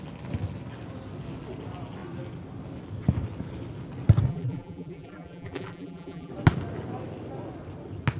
Poznan, Jana III Sobieskiego housing estate - afternoon match
an amateur soccer match played on a community field a warm Saturday afternoon. players taking a brake and then resuming the game.
1 March 2014, 12:15